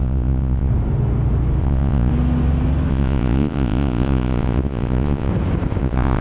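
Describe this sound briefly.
BMW turbocharged straight-six engines at full throttle in a rolling-start drag race.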